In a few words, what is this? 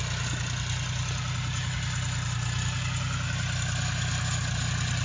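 tractor engine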